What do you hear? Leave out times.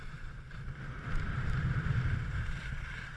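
Skis sliding and scraping over packed snow at speed, with wind buffeting the action camera's microphone.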